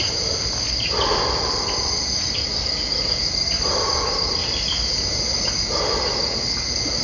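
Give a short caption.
Crickets trilling in a steady, high-pitched, unbroken drone.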